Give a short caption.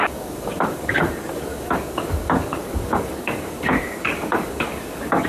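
Table tennis rally.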